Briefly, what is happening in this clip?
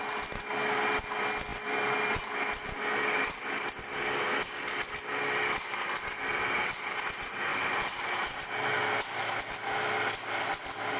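Automatic band saw blade sharpening machine running: a motor-driven abrasive wheel grinds the blade's teeth one after another with a steady grinding hum. A regular clack comes from the spring-loaded feed arm as it steps the blade on to the next tooth.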